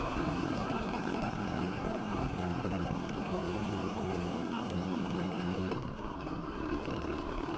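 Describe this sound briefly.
Motorcycle engine running on the move.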